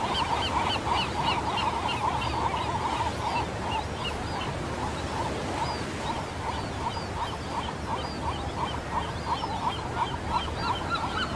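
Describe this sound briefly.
Small waves washing on a beach under a dense chorus of rapid, evenly repeated chirping calls at several steady pitches.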